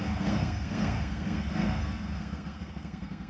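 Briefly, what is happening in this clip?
A couple of short knocks.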